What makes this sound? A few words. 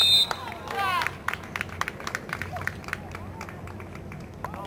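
whistle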